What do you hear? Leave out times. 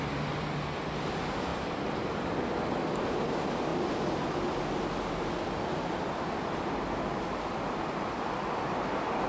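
Steady rush of city road traffic, a continuous noise with a low hum underneath.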